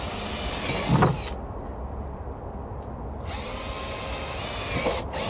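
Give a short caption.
Cordless drill boring drainage holes through the bottom of a plastic tub.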